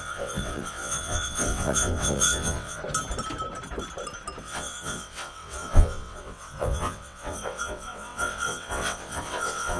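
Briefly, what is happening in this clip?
Metal bells clanking and ringing on and off, from hunting dogs shifting about in metal cage boxes on a pickup truck.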